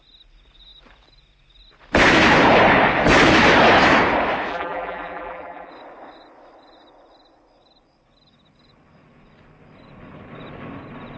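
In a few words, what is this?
gunshot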